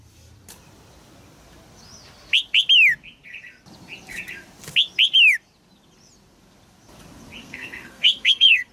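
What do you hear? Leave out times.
Caged red-whiskered bulbul calling.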